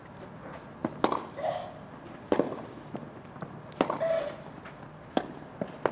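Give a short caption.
Tennis rally on a grass court.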